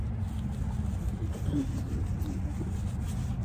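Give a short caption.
Wind blowing across the phone's microphone outdoors, a steady low rumble.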